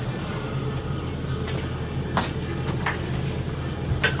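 A steady high-pitched insect trill over a low hum, with three faint clicks.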